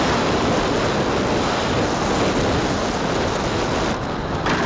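Loud, dense rushing noise from a model plane's onboard camera microphone: airflow and buffeting over the fuselage, heavy enough to distort. The texture changes about four and a half seconds in.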